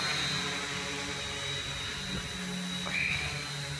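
Hobby King Alien 560 quadcopter's electric motors and propellers humming steadily as it hovers in GPS hold, with a thin high whine above the hum.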